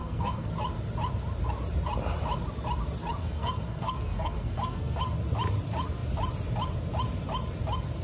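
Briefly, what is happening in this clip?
White-breasted waterhen calling.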